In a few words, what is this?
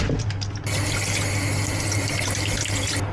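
faucet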